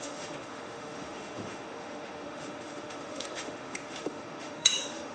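Metal cutlery tapping and scraping on a ceramic plate while eating an omelette, with small clicks and one sharp ringing clink about four and a half seconds in, over a steady background hum.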